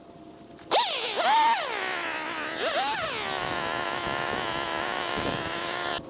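Small gas engine of a handheld cutting tool revving in quick throttle blips, the pitch jumping up and sliding back down, starting about half a second in. It then runs steadily at high speed and cuts off abruptly near the end.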